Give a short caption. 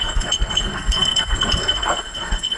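Quick, uneven thudding of a running dog's strides, heard through a camera harnessed to its back, over a steady high-pitched whine.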